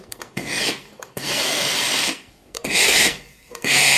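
Steam iron puffing bursts of steam while pressing open a collar's seam allowances on a wooden tailor's pressing block: a series of hissing bursts, one about a second long in the middle of several shorter ones.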